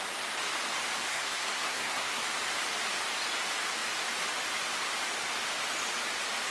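Steady rushing of a forest stream, an even hiss of running water that neither rises nor falls.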